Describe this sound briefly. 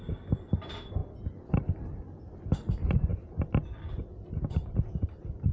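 Irregular low thumps and knocks with a few sharp clicks, from walking with a camera carried on a selfie stick.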